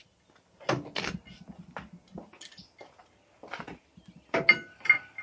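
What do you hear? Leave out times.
Venturo CE6K truck crane being swung on its mast, giving faint, scattered metallic clicks and clunks.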